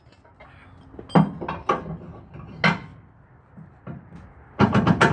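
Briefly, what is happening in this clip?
Steel square-tube crane base clanking and knocking against a pickup's trailer-hitch receiver as it is slid in and fitted.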